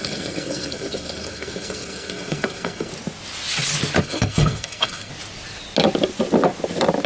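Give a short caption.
Gasoline being poured from a gas can into a jet ski's fuel tank, with clusters of knocks and clunks from handling the can and filler.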